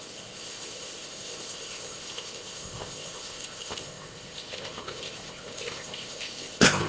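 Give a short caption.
Kitchen faucet running steadily into a stainless steel sink.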